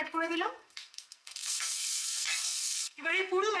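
Butter sizzling as it melts in hot oil in a cast-iron skillet: a steady hiss lasting about a second and a half, starting and stopping abruptly, after a few faint clicks.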